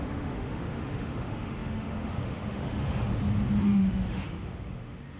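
Car engine and road noise heard from inside the cabin of a moving car: a steady rumble with a low hum that swells briefly about three and a half seconds in, then fades near the end.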